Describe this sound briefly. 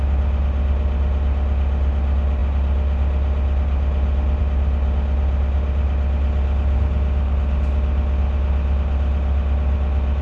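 Engine idling steadily: a deep, even hum that does not change.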